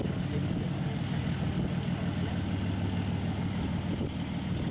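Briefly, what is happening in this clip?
Steady low drone of ships' diesel engines, a stack of engine tones running evenly, with wind noise on the microphone.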